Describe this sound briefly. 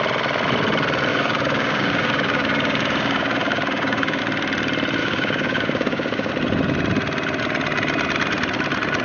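Single-cylinder diesel engine of a Kubota two-wheel walking tractor (power tiller) running under load while it pulls a trailer laden with rice sacks.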